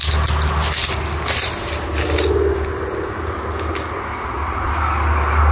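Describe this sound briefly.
Footsteps crunching and scraping over debris, a scatter of sharp clicks, over a steady low rumble.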